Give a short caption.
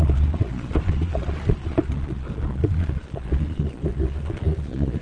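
Mountain bike rolling down a dirt singletrack, heard from a rider-mounted microphone: wind buffeting the microphone over a steady low rumble of tyres and frame, with many small rattles and clicks from the bike over roots and bumps.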